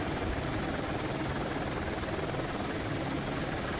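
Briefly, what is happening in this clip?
Helicopter running steadily overhead: a dense, even rush of rotor and engine noise with a low hum and a faint high whine, unchanging throughout.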